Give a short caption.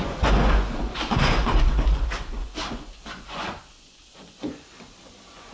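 Cordless nail gun firing nails into wooden trim.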